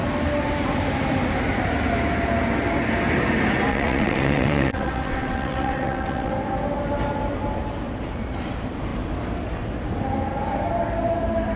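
Steady city street traffic: a bus and cars running on a wet road, with a faint engine whine over the rumble and hiss of tyres. Near the end the sound drops suddenly to a much quieter indoor room tone.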